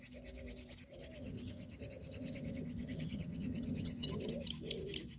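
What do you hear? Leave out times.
Hand-drill fire-making.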